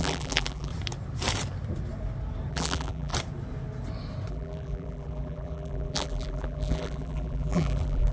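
Close-up handling sounds: scattered short clicks and rustles as a blue hair tie is waved and tossed for a cat on a bedspread, with a low rumble of handling noise on the phone microphone about seven and a half seconds in.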